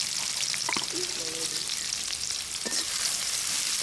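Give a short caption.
Chopped onion and garlic sizzling steadily in hot oil in a large metal karahi, with a few sharp clicks of a metal spatula against the pan as they are stirred.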